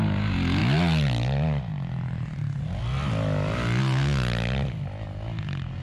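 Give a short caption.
Motocross dirt bike engines revving up and down, rising and falling in pitch as the bikes ride the dirt track.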